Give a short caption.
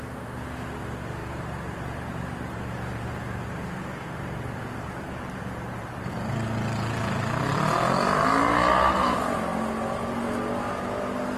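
Steady drone of motor engines.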